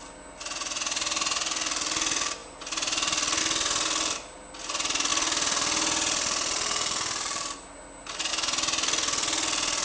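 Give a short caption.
Wood lathe starting up and running with a steady whine.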